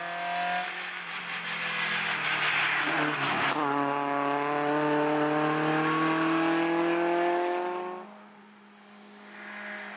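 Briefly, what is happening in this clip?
Peugeot 306 Maxi rally car's four-cylinder engine pulling hard at high revs up the hill.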